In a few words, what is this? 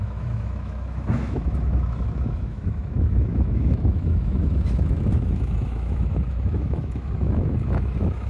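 tractor engine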